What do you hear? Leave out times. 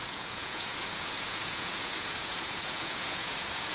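Heavy thunderstorm rain pouring down steadily: a constant hiss, with individual drops ticking sharply on nearby wet surfaces.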